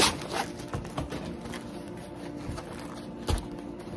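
Plastic packaging of a diamond painting kit crinkling and rustling as it is handled, with one sharp crackle just after the start and a few softer ones after.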